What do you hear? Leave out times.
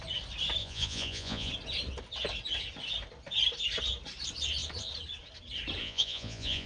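A flock of small aviary birds, budgies and finches, chirping and chattering in a dense, continuous stream of short high calls.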